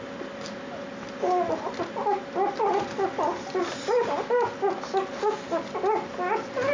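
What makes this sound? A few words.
puppy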